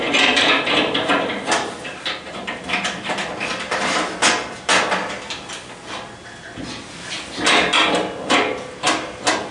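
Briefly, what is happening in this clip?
Chrome faucet body being fitted and threaded by hand onto the inlet nipples on a stainless steel sink backsplash.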